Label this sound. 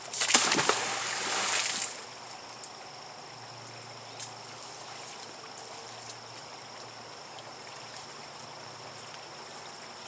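splash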